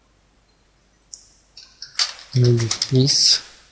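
Computer keyboard typing a short burst of keystrokes, starting about a second in, as a post title is entered. A man speaks a couple of words over it in the second half, the loudest sound.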